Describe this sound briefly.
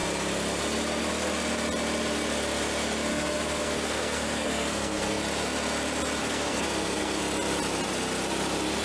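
Wood-Mizer LT15 bandsaw mill running with its new 4-degree band blade: first a steady engine note.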